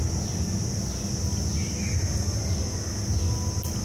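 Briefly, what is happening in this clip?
Light clicks and knocks of a small plastic pigment jar and its screw lid being handled and set down on a table.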